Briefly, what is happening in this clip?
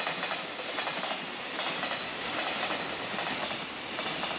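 Long freight train passing at speed, its wagon wheels clattering rhythmically over the rail joints.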